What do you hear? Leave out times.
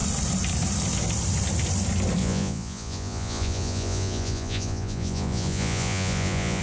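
Water spraying from a handheld shower head onto a soaked fur jacket and the shower stall.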